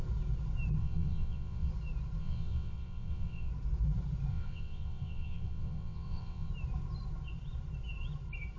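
Small songbirds giving short high chirps, scattered every second or so and coming more thickly near the end, over a steady low rumble.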